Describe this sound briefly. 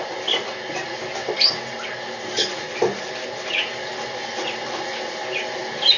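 Tap water running into a sink as a plastic mesh mat is washed by hand, with frequent short, high squeaks scattered through it.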